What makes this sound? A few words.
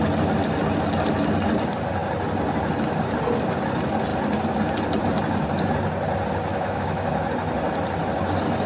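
lathe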